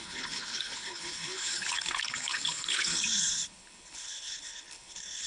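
Water noise heard through a submerged underwater fishing camera as it is pulled through shallow water. There is a cluster of crackles and clicks about one and a half to two and a half seconds in, a faint wavering hum at first, and then a hiss that cuts in and out.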